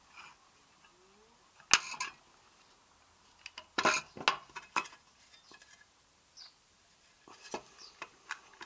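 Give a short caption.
Light metallic clinks and taps from a handmade aluminium mess-kit lid and its riveted metal ring handle being handled on a wooden table, in scattered clusters.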